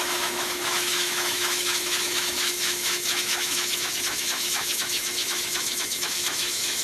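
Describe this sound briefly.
Metro Vac Master Blaster 8 HP high-velocity dog blower running, a continuous hiss of rushing air with a steady motor hum under it through the first part, as it blows loose undercoat out of a shedding Siberian husky's coat. The air noise swells and dips in places, with a few sharp clicks scattered through.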